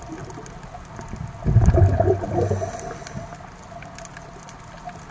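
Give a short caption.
Scuba diver breathing through a regulator underwater.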